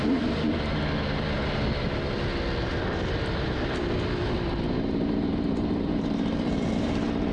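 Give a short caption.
Motorcycle engine running steadily under way.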